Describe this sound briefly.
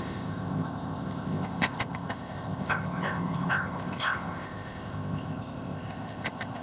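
A litter of puppies at play.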